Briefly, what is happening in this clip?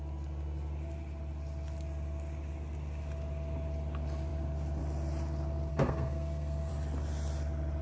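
Small SANY mini excavator's diesel engine running steadily.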